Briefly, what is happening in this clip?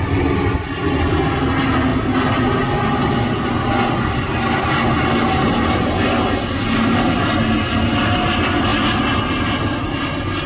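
Airbus A350's Rolls-Royce Trent XWB jet engines under takeoff climb thrust as the airliner passes overhead.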